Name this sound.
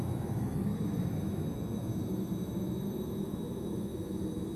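rumble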